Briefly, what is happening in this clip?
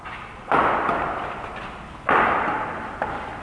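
Badminton rackets striking a shuttlecock during a doubles rally.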